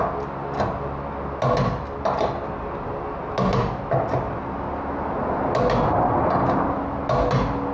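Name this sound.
wrench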